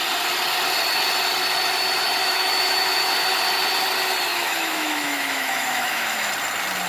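Electric motor of a mini metal cut-off (chop) saw running free with no load, a steady high whine; about four and a half seconds in it is switched off and the pitch falls as it spins down.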